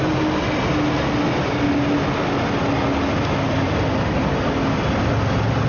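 International 7600 concrete mixer truck driving away through an intersection, its diesel engine a steady drone sliding slowly lower, over the rush of passing cars' tyres and engines.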